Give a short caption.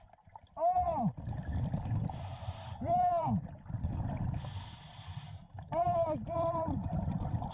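Scuba diver breathing through a regulator underwater.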